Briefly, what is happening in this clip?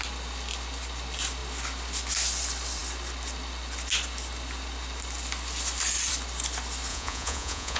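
Paper being folded and creased by hand: scattered short crinkles and taps of the sheet.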